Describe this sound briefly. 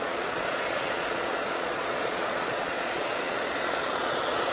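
Hand-held hair dryer blowing steadily, drying a fresh coat of matte varnish on a wooden box lid.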